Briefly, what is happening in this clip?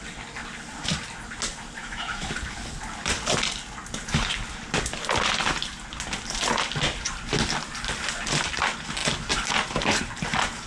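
Leather Dehner boots stomping and grinding into soft ice cream on a sheet of paper mailer: irregular squelching thuds and scuffs, many in quick succession, thinning out later.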